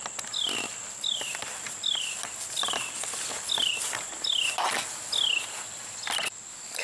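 Knocks and clatter of the tire tool and wheel being handled, the loudest about four and a half and six seconds in. Behind them runs a short falling chirp repeated about twice a second, which stops partway through, and a steady high-pitched whine.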